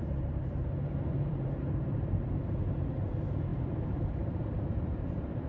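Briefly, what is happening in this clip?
Opel Astra J 1.3 CDTI diesel car driving along: a steady low engine and road rumble.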